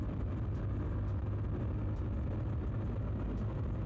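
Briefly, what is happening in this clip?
Motor vehicle engine running steadily.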